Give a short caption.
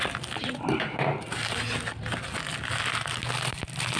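Plastic bubble-wrap packaging crinkling and crackling as it is handled.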